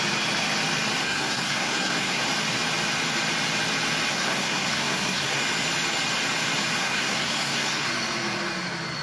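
Countertop food processor running at full speed, its motor and stacked blade whirring as it minces shallots, garlic and cilantro. Near the end the motor is switched off and winds down, its pitch and level dropping.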